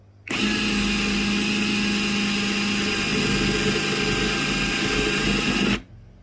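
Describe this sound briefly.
158VF cordless brushless impact wrench, fitted with a drill adapter and a step drill bit, boring through a motorcycle helmet shell. The motor runs steadily in three bursts.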